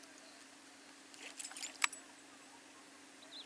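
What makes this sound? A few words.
clicks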